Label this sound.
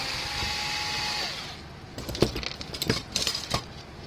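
electric screwdriver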